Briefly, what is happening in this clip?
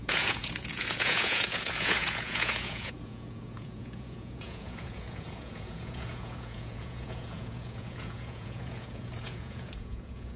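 Stovetop cooking sounds with a steady low hum.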